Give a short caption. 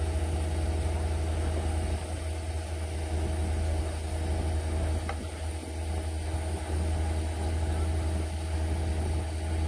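Diesel engines of hydraulic excavators running with a deep, steady hum.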